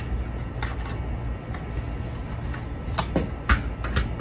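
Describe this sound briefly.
Carriers of a drapery traverse rod sliding and rubbing along the track while the master carrier body halves are pushed together at the splice.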